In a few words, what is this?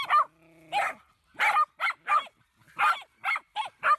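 dog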